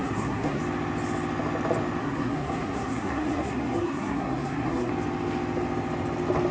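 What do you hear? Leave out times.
Marker pen writing on a whiteboard: faint, short scratchy squeaks of the felt tip on the board, with a few light taps, over a steady low hum.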